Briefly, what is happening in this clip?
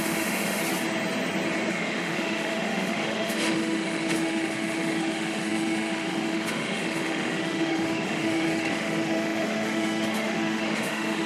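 Polystyrene foam sheet extrusion line running: a steady machine hum with a few held tones over a continuous hiss.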